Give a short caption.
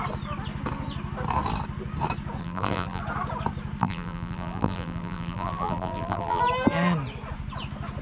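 Chickens clucking and calling in a coop, many short calls overlapping all the way through, over a steady low hum.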